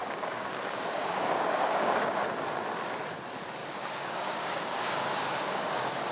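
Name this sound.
ocean waves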